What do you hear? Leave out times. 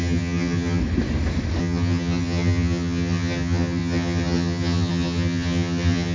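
Cars of a mixed freight train rolling past: a steady rumble and rattle of steel wheels on the rails, heaviest in the low end and unbroken throughout.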